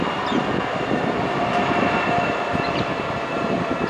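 Twin jet engines of a Boeing 757 freighter running at low power as it rolls along the runway: a steady whine over a rumbling hiss.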